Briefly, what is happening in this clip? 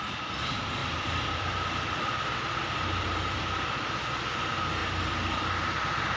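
Mobile crane's engine running and its hydraulics whining steadily as it holds a lifted load.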